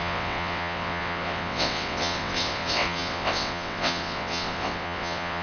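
A male Eclectus parrot moving about close by, giving a run of about ten irregular, sharp taps and clicks over a few seconds, starting about one and a half seconds in, over a steady hiss.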